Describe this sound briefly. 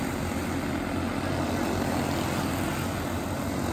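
A pack of quarter midget race cars running at speed on a short oval, their small Honda single-cylinder four-stroke engines sounding together as one loud, steady drone that swells slightly as the pack comes past.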